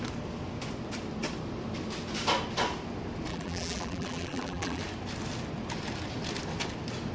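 Brief crinkles and rustles of paper and plastic takeaway bags being handled and packed, over a steady background hum; the loudest pair comes about two to two and a half seconds in.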